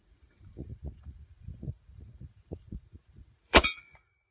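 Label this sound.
pistol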